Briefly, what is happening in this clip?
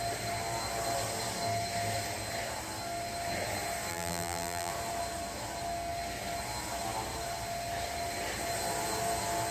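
Corded upright vacuum cleaner running on a hard floor, its motor giving a steady whine, pushed back and forth.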